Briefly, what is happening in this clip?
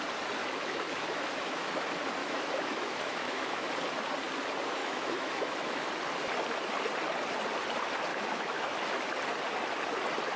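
Shallow rocky stream running over stones, a steady close rush of water that does not change.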